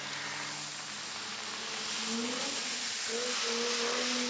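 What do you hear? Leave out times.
Cars driven hard on a wet track passing one after another, their engines revving and pulling through the corner with the pitch rising and dipping on the throttle, over a steady hiss of tyres throwing spray off the wet tarmac.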